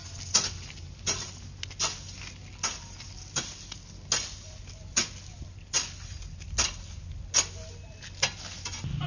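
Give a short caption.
A hoe chopping into sandy garden soil while weeding.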